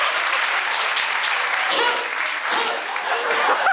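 Audience clapping steadily, with a few voices calling out over the applause from about halfway in.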